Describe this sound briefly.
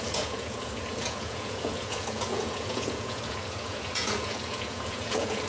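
Raw chicken pieces sizzling in hot spiced yogurt masala in a metal kadai.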